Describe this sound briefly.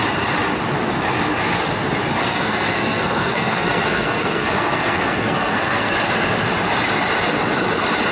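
KRL electric commuter train passing close by, its wheels clattering over the rail joints.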